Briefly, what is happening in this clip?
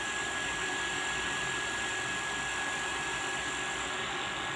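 Steady background hiss and hum with a faint constant high whine, no distinct events.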